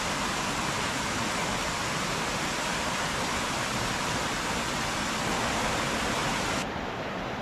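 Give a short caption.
Mountain stream and small waterfall: a steady rush of water splashing and tumbling over rocks.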